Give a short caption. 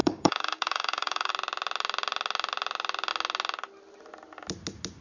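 A small hammer tapping a pin punch to drive out the hinge pin of a Dunhill Rollagas lighter: a few separate metallic taps.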